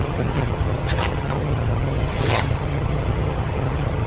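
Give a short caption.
Steady low rumble of outdoor background noise, with two short sharp knocks.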